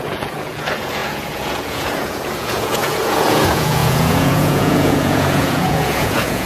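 Outboard speedboat passing close by: its engine grows loud about three and a half seconds in, peaks, then eases off as it pulls away. Over the constant hiss of churning wake and spray.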